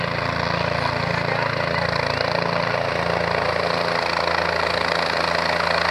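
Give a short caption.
Helicopter approaching to land, its rotor beating with a steady, regular pulse over the engine, growing gradually louder as it comes closer.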